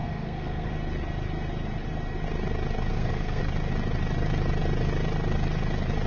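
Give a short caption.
Helicopter noise heard from aboard.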